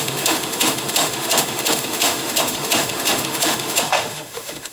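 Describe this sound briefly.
Electric domestic sewing machine with a zipper foot stitching a seam slowly down the centre of a zipper.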